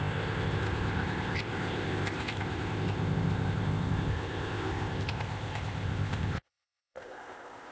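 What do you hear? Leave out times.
Small walk-behind rotary tiller's engine running as it churns loose soil.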